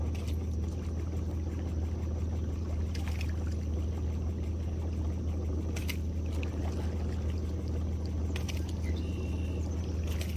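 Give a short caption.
A small boat's motor running with a steady low hum, while water drips and trickles off the trotline as it comes up out of the water and over the roller, with scattered light ticks and splashes.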